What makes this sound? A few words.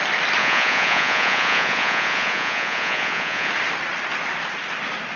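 audience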